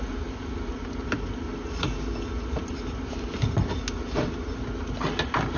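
Scattered light taps and clicks of hands pressing silicone rubber sheets into a metal mold frame, with a sharper knock a little under four seconds in, over a steady low hum.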